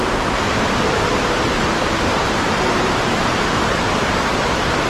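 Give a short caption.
Verzasca mountain river rushing over rocks: a steady, even rush of water.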